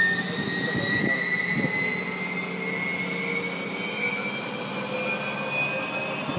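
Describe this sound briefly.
Walk-behind planetary concrete floor grinder-polisher running on concrete with resin polishing pads: a steady motor hum under a high whine that slowly rises in pitch.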